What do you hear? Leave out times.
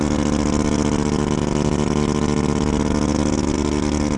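Honda Ruckus scooter engine running at a steady cruising speed, with wind rushing over the microphone.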